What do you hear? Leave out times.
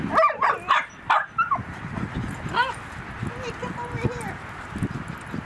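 Small dog giving short, high-pitched warning barks at a husky, telling it to back off.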